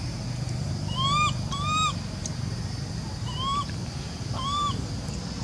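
Short, arched, whistle-like animal calls, each rising then falling, repeated five times: two close together about half a second in, then three more spaced about a second apart. A low steady rumble runs underneath.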